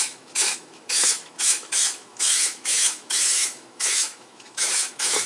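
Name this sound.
spray can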